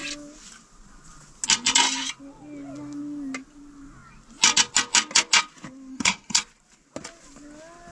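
Metal spoon clinking and scraping against a tin can, in quick runs of sharp clinks about two seconds in and again from about five to six and a half seconds.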